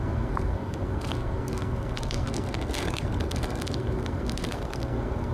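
Clear plastic food wrapper crinkling and crackling as a wrapped snack is handled and bitten into, in quiet, scattered crackles.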